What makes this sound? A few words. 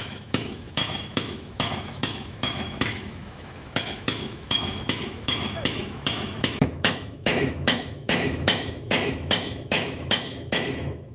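hammer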